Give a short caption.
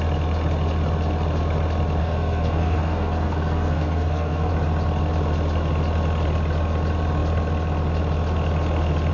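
Vintage threshing machine running steadily, driven by a long flat belt, with the drone of the engine powering it. The sound is a constant mechanical hum with a strong low drone.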